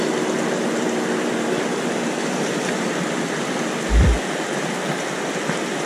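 Stream water rushing steadily, with one brief low thump about four seconds in.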